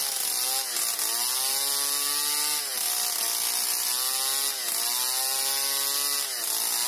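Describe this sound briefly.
Two-stroke chainsaw ripping lengthwise along a large log under load. The engine runs loud and steady.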